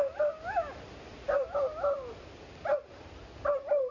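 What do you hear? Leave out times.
Husky-type dog whining and yipping in excitement while straining after raccoons.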